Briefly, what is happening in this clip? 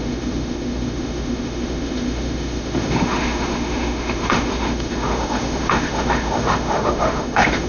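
Melted butter and chopped onions sizzling quietly in a nonstick pan.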